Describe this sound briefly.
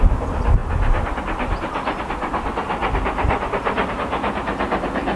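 A steam locomotive working hard as it approaches.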